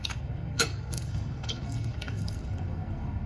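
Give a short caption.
Fingers mixing rice and fried neem leaves on a stainless steel plate: scattered short clicks and clinks against the steel with soft squishing.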